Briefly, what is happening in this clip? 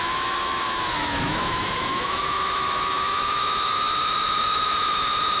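FPV racing quadcopter's brushless motors and propellers whining steadily at high throttle, picked up by its own onboard camera with heavy propeller and wind noise.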